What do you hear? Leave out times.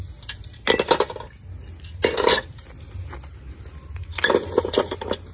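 Brick chunks and rubble knocking and clattering against a metal pot as they are lifted out by hand.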